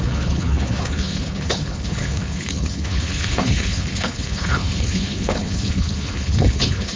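Food stir-frying in a hot pan, sizzling steadily, with a metal spatula striking and scraping the pan every second or so. The loudest clang comes about six seconds in, over a constant low rumble.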